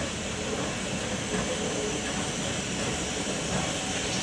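LMS Ivatt Class 2 2-6-2T steam tank locomotive No. 41241 moving slowly with its train of carriages: a steady rumble of the locomotive and wheels, growing slightly louder as it comes closer.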